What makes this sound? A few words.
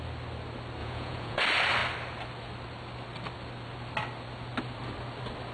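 pellet gun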